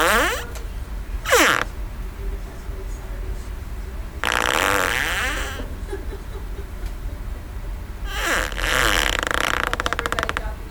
Sound effects > Other
Plastic Squeak Rubbing
This was made using the zoom H6 recorder. I have a leather office chair at work, as well as a large plastic speaker that sits by my desk. When I accidentally turned my chair and the edge rubbed against the plastic, it created a pleasant squeaking, rubbing sound. This is that sound.